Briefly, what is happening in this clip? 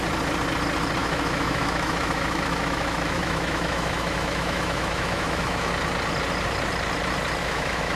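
Hino diesel engine of a coach idling steadily, heard at the rear by the exhaust outlet.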